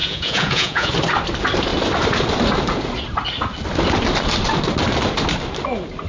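Young turkeys calling and flapping their wings in a run of short sharp flaps and scuffles as they are chased around a pen to be caught by hand.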